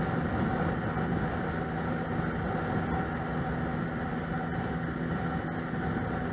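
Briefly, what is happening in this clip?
Lexmoto Milano scooter's engine running steadily at cruising speed, with road and wind noise, heard close up from the handlebars.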